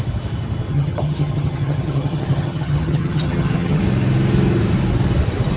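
Low motor-vehicle engine rumble that grows louder from about three seconds in, its pitch rising slightly and then holding, as of a vehicle passing on the street.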